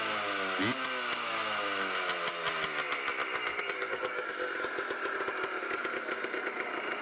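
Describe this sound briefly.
Yamaha Blaster's air-cooled two-stroke single-cylinder engine, freshly rebuilt with a new Namura piston, running steadily.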